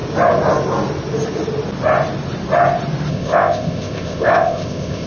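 A dog barking: five short barks, the last four less than a second apart.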